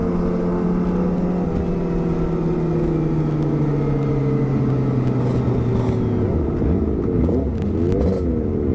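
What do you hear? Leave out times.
Kawasaki Ninja ZX-25R inline-four engine heard from the rider's seat: it climbs briefly.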